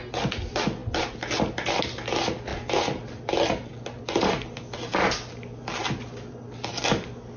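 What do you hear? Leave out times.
Kitchen knife dicing an onion on a cutting board: a run of irregular chopping strikes.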